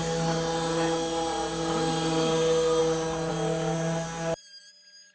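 Desktop CNC router's 120 W spindle motor running steadily with a whine while its bit cuts into the clamped board, and the stepper motors sweeping up and down in pitch as the head moves. The sound cuts off suddenly about four and a half seconds in.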